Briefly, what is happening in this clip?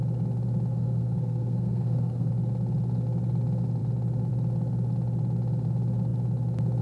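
A steady low mechanical drone that does not change in pitch or loudness.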